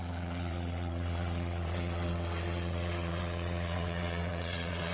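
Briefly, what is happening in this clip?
Small propeller airplane flying low overhead, its engine drone steady and loud.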